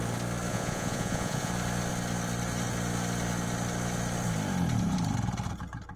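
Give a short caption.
Small two-stroke generator engine (Chicago Electric 900-watt) spun over by a cordless drill on its flywheel nut.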